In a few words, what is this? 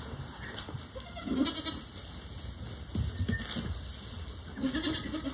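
goat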